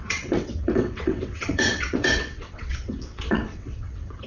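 Spoon and chopsticks clinking and scraping against bowls and a frying pan: a series of sharp clinks, the loudest two close together about one and a half seconds in.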